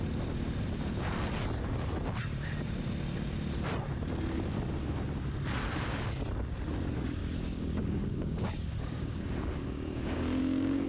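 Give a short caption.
KTM 500 dirt bike's single-cylinder four-stroke engine running under way, its pitch climbing and dropping several times as the throttle opens and closes, with heavy wind noise on the microphone.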